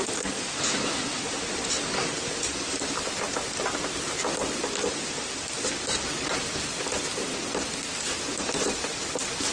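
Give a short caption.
Craft knife blade cutting around a plastic pen lid: faint, irregular clicks and crackles as the blade scores and bites through the thin plastic.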